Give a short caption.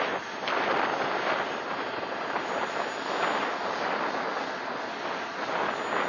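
The small gas-turbine engine of a radio-controlled F-16 model jet running steadily on the ground. It makes a loud, even rush with a faint high whine.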